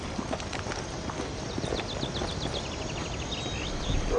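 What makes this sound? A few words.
horse hooves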